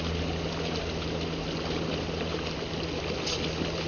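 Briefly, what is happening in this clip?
Steady low rushing of the river flowing between snow-covered rocks below the bridge, with a constant low hum under it.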